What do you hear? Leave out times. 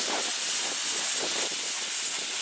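Steam locomotive letting off steam: a loud, steady hiss throughout.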